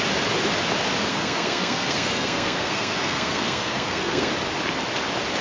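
Flowing stream water rushing steadily.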